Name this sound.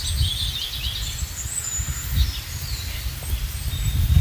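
birds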